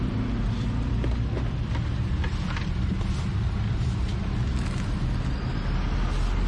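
Steady low engine rumble of nearby road traffic, with a few light clicks and taps from peanuts and the stone mortar and pestle being handled.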